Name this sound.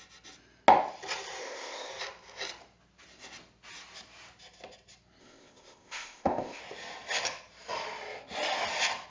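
hand plane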